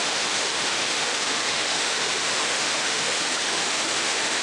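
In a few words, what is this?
stream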